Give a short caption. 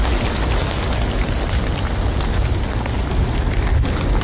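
A hiker's footsteps on a mountain trail going downhill: a steady run of small crunches and crackles underfoot, with a low rumble.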